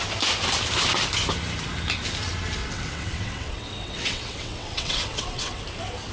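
Dry leaves and grass rustling and crackling as two gray langurs scuffle and wrestle. There are a few sharp crackles in the first second and a half and again around four to five seconds in, over a faint steady high-pitched hiss.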